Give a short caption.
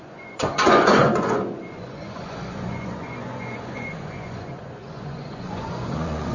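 Forklift with a paper-roll clamp at work.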